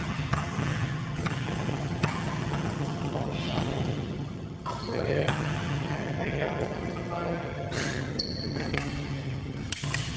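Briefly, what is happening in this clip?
A basketball being dribbled during a game on a hard indoor gym floor: a run of irregular bounces that echo in the large hall.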